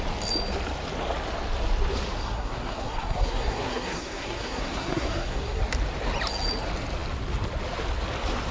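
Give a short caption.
Small waves washing against jetty rocks, with wind rumbling on the microphone.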